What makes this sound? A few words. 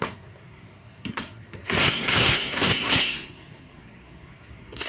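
impact wrench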